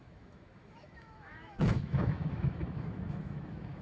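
A firework shell bursts with a single loud boom about two seconds in, followed by a long rumbling echo that slowly fades.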